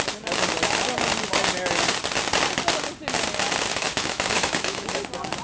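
Consumer fireworks going off in a dense run of rapid crackling pops, easing briefly twice and stopping just before the end.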